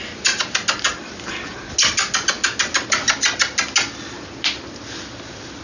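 A series of short, sharp clicks: about five in quick succession half a second in, then a faster run of about a dozen clicks from two to four seconds in, and one last click near five seconds.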